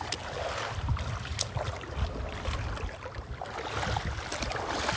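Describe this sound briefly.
Wind buffeting the microphone, with scattered footsteps and scuffs on the wet floor of a concrete canal.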